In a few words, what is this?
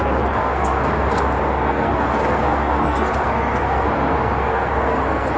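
ambient noise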